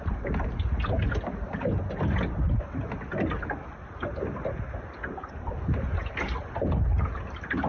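Wind buffeting the phone's microphone in uneven gusts, over small waves lapping on choppy lake water.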